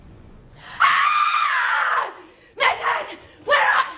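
A woman screaming as acted fright: one long high scream about a second in, then two short screams.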